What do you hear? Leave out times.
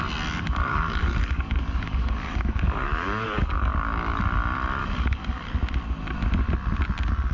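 Dirt bike engine being ridden hard, its pitch repeatedly rising and falling as the throttle is opened and closed, over a constant low rumble.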